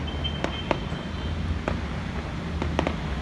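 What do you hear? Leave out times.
Aerial fireworks bursting and crackling again and again.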